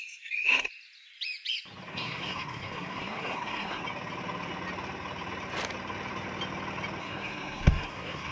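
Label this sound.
small motor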